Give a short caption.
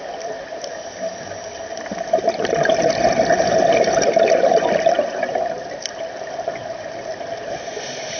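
Scuba diver breathing through a regulator underwater: short hissing inhalations, and between them two long rushes of exhaled bubbles, with a steady hum underneath.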